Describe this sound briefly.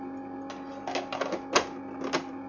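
Gaggia Gelatiera ice cream maker running with a steady machine hum as it churns thickening ice cream.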